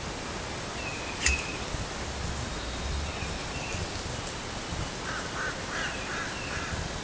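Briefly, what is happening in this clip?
Wild turkeys calling.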